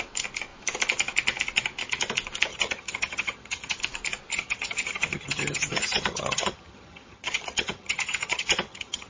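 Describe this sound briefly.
Rapid typing on a computer keyboard, keystrokes coming in quick runs with short pauses between them.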